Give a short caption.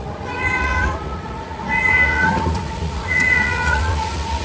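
A cat meowing over and over.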